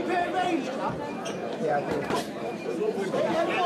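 Spectators and corner-men shouting and chattering in a hall during an amateur boxing bout, with a couple of sharp knocks about one and two seconds in.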